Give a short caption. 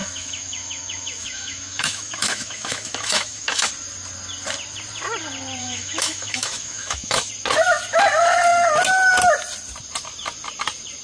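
Bamboo being cut with a billhook and handled: a run of sharp, irregular knocks and hollow clacks as the blade strikes the culm and poles knock together.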